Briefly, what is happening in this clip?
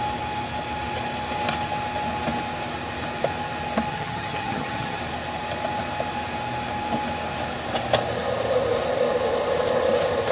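Small cooling fan running at about 12 volts inside a closed plastic power-supply case, a steady rush of air with a thin steady whine.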